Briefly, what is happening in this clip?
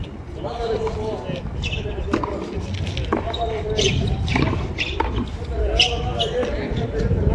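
Frontón a mano rally: the ball smacking repeatedly off players' bare hands, the wall and the concrete floor in sharp, irregularly spaced strikes, with voices in the background.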